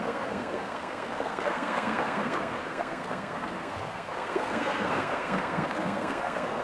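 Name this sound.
sea waves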